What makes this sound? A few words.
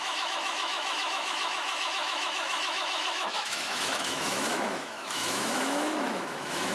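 truck engine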